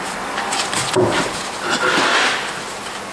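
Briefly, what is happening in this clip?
Gloved hands working a new rubber air spring bellows into its mount at a car's rear axle: scattered rubbing and rustling, with a few sharp knocks.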